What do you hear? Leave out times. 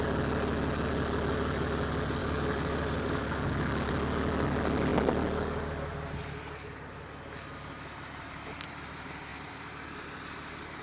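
2001 Jeep Cherokee's 4.0-litre straight-six idling steadily.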